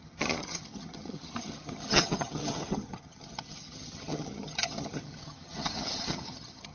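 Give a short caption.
Gloved hands rummaging through a cardboard box of mixed items.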